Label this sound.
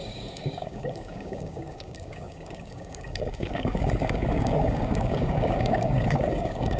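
scuba bubbles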